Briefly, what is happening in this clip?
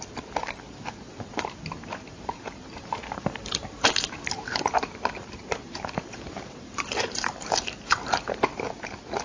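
Close-miked biting and chewing of fresh figs.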